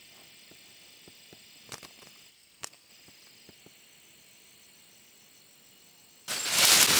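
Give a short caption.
Crickets and other insects drone steadily with a few soft clicks.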